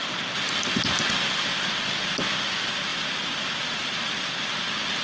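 Computer keyboard keys clicking softly: a quick run of a few keystrokes just after half a second in, then one more key press nearly two and a half seconds in, over steady faint hiss.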